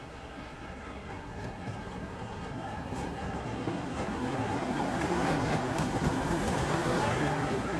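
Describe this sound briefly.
Diesel locomotive hauling a train and drawing closer.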